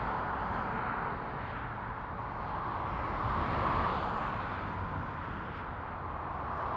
Newtimber, West Sussex, Royaume-Uni - BINAURAL Cycle track beside the Highway!
BINAURAL RECORDING (have to listen with headphones!!)
Cycling on a cycle track beside the highway!